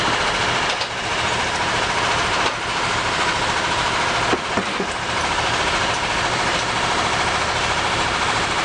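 A machine running steadily, an even mechanical whir with a few brief dips.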